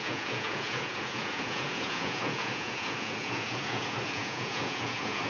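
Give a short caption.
Stone-crushing plant running: jaw crushers breaking rock as it is fed in, a steady, dense clatter and rattle of stone with the machinery's hum underneath.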